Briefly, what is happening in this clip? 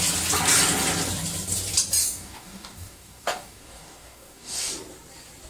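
Kitchen tap running, water splashing with pots and pans clinking.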